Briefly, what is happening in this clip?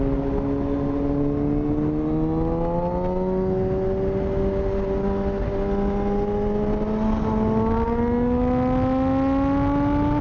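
Super naked sport motorcycle's engine running at highway speed with wind rushing past. The engine note sags a little.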